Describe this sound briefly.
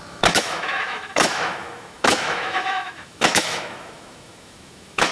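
Senco 7/16-inch crown pneumatic stapler firing staples into cedar shingles.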